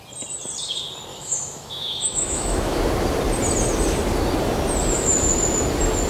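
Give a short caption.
Birds chirping in short high calls.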